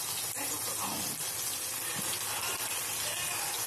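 Skinless longganisa sausages frying in oil in a nonstick pan: a steady sizzling hiss with small crackles, and one sharp pop about half a second in.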